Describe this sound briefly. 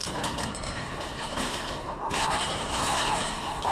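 Clinks, rattles and knocks of a rope pulley, chain and snap hooks being handled against a steel livestock trailer gate.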